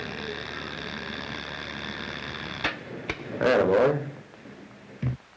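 Dental X-ray machine buzzing steadily for about three seconds during an exposure, then cutting off with a click.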